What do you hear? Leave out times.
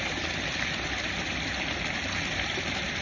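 Steady trickling, running water in a koi pond.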